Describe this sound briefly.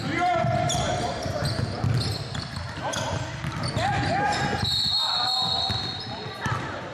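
Pickup basketball game sounds in a large gym: the ball bouncing, feet on the hardwood and players shouting short calls to each other.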